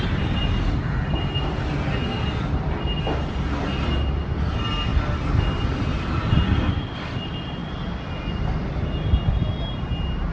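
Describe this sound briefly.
Train with an electric locomotive rolling slowly, a steady low rumble.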